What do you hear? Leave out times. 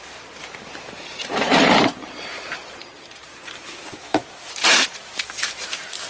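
Hoof trimming on a horse: a few short, irregular scrapes.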